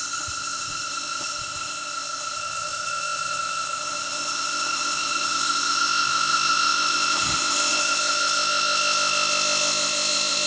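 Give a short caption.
cHP-120B micro electric RC helicopter in flight: a steady high-pitched whine from its motor, gears and rotor.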